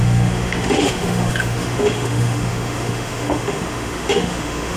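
Wooden spatula stirring thin coconut-milk curry in a wok: soft sloshes and light scrapes against the pan a few times, over a steady low hum.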